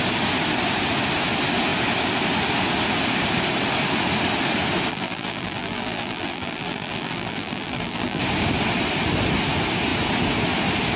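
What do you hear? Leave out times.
Floodwater pouring over a low weir and churning white below it: a steady, loud rush of falling water.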